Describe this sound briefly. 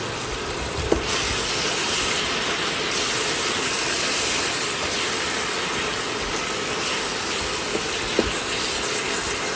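Chayote slices sizzling and steaming in a wok.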